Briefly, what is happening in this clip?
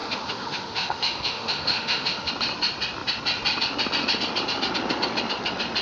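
Small live-steam garden-railway locomotive chuffing in rapid, even exhaust beats as it hauls a train of bogie wagons.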